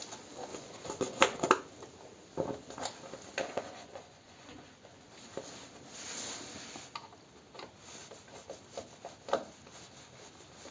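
Phillips screwdriver turning a screw by hand into a cardboard panel: faint, irregular small clicks and rubbing scrapes.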